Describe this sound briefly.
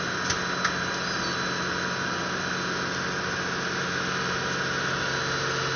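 Japanese JNR Class C57 steam locomotive C57 1 standing with steam up.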